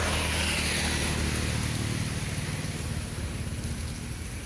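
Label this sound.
vehicle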